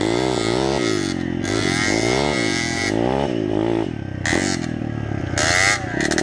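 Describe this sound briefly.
Dirt bike engine, close to the microphone, revving up and easing off again and again as it rides a rough off-road track.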